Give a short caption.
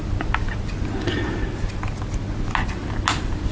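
Small clicks and taps from hands handling a TP4056 charging board, its wires and small tools.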